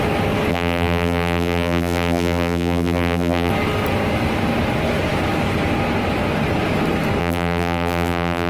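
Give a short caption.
Concrete mixer truck running at close range: a loud, steady diesel rumble with several droning tones.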